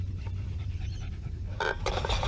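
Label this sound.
dog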